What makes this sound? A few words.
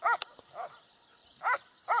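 dog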